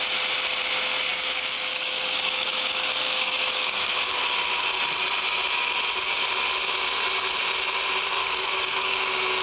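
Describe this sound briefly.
Angle grinder with a carborundum abrasive wheel cutting through a fiberglass-reinforced polymer column, with a vacuum drawing off the dust beside the cut. It gives a steady motor whine under a harsh, hissing grind that runs without a break.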